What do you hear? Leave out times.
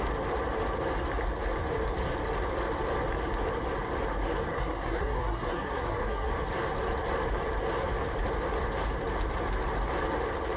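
Steady, loud wind rushing over the microphone of a handlebar-mounted GoPro on a road bike ridden at about 50 km/h.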